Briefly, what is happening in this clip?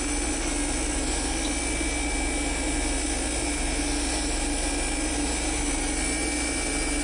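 Steady hum and hiss of a Cruise N Comfort 12-volt mini-split air conditioner running while it is charged with refrigerant from a can through manifold gauge hoses.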